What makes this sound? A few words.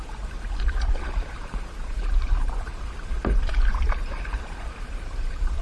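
kayak paddle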